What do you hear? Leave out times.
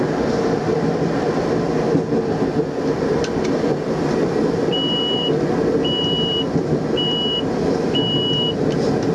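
Tram running along street track, heard from on board as a steady rumble.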